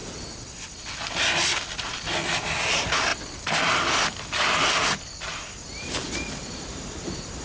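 A crumpled paper towel wiping a rusty steel scissors blade: four rubbing swipes of paper over metal in the first five seconds.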